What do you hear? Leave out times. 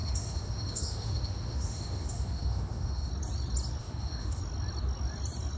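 Steady high-pitched insect trilling.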